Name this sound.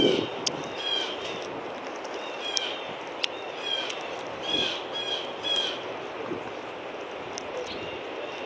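bird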